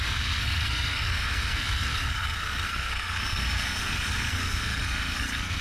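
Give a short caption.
Go-kart engine running steadily at race pace over a heavy low rumble.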